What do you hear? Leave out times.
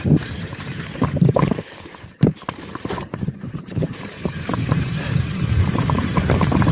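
Chromag Rootdown steel hardtail mountain bike rolling down a dirt singletrack: tyre noise on dirt and the rattle of the bike over rough ground, with wind rushing over the microphone.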